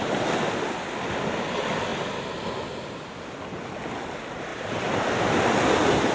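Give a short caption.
Small Gulf of Mexico waves breaking on a sandy beach.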